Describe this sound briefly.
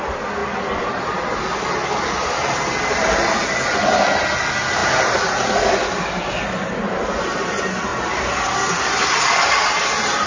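HO-scale IHC Premier dual-motor GG-1 model electric locomotive running fast on the track: a steady whir of its two motors and gearing with wheel noise on the rails, growing louder and softer as it passes. It runs freely now that the hardened grease that seized one gear tower has been cleaned out.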